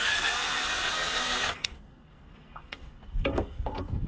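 Cordless drill boring through a black plastic panel: its motor whine wavers, then holds steady, and cuts off about one and a half seconds in. A few scattered knocks and clicks follow.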